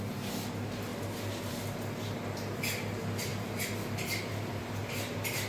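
Steady low hum of running machinery, with light clicks now and then from about one and a half seconds in.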